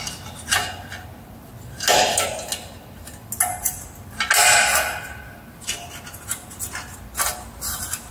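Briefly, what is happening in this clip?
Small metal parts of a scooter's kick-start mechanism being handled and fitted by hand: scattered light metallic clicks and knocks, with a few louder clanks.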